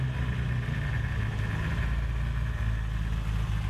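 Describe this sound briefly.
Classic sports car engines running and revving as the cars drive off and pull in, the pitch rising and falling several times.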